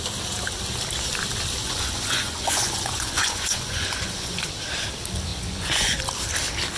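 Fingers squelching and pressing wet mud and sodden straw in a shallow puddle: scattered wet clicks and squishes, with a louder squelch about five and a half seconds in.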